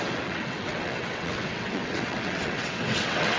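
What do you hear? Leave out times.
Freight train cars (covered hoppers and lumber-loaded flatcars) rolling past close by: steady rumble of steel wheels on rail with repeated clicking as the wheels cross rail joints.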